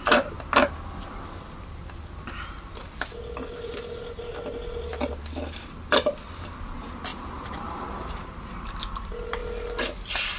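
Telephone ringback tone from a cell phone, a steady tone sounding for about two seconds at a time while a call rings out, heard twice. A few sharp clicks, the loudest about half a second in and past the middle.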